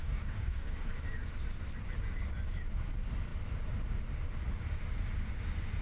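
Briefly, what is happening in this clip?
Inside a moving bus: steady low engine and road rumble, with tyres running on a wet road.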